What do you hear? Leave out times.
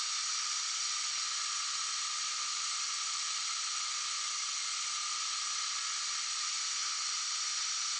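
Diamond cup wheel spinning in the spindle of a Deckel FP1 milling machine, grinding the cutting edges of an end mill.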